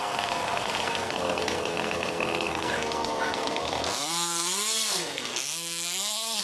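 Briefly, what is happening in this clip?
29cc two-stroke gas engine of a 1/5-scale HPI Baja 5T clone RC truck running and being revved.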